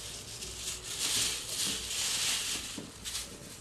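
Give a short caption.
Thin plastic bag crinkling and rustling as shallots are tipped out of it onto a plastic tray, with a few knocks as they tumble out.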